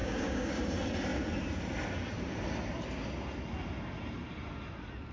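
Aircraft engines passing overhead: a steady rumble with a hiss that slowly fades.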